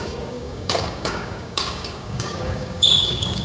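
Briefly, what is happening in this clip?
Badminton rally: sharp racket strikes on the shuttlecock and footfalls.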